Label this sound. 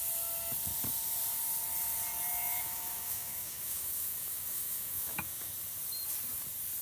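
furnace burner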